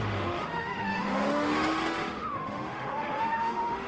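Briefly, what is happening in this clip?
Drift car sliding through a corner: the engine revs up and down while the tyres squeal.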